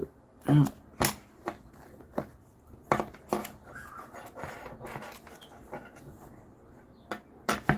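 Handling noise from a leather knife sheath as a fire-starter rod stuck in its loop is tugged and worked loose: irregular rubbing, scraping and clicking, with a louder knock about half a second in and another near the end.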